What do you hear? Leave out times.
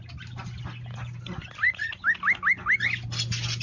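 Cockatiels calling: short rising whistled chirps repeated in quick runs of five or six notes, several runs in a row, over a faint low hum.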